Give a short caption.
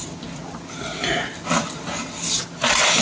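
A blunt knife sawing and scraping through dogfish flesh along the backbone on a plastic chopping board: scattered soft scrapes and knocks.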